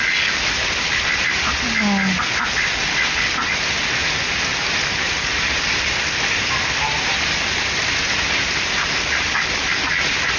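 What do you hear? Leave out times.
White domestic ducks quacking in short, scattered calls, several in quick runs.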